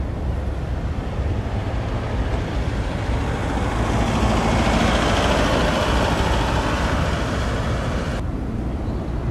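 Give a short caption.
Passing road traffic: two vehicles swell up and fade over a steady low rumble.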